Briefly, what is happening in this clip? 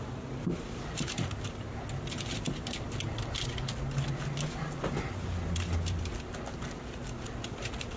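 Scattered small ticks and crinkles of a spoon and gloved fingers spreading spice paste on fish fillets over a foil-lined baking sheet.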